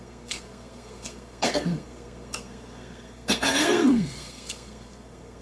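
A woman clears her throat twice, each time with a falling pitch. The first is short, about one and a half seconds in; the second, about three and a half seconds in, is louder and longer. A few faint wet mouth clicks from eating grapefruit fall between them.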